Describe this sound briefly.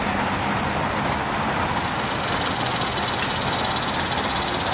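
Dense, steady high-pitched chattering of a colony of bats roosting in a bridge, the chatter that comes before the bats take off for the evening. A low steady hum runs underneath.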